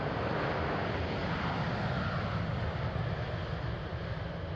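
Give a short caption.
Boeing 767-300ER's twin turbofan engines whining on final approach and landing.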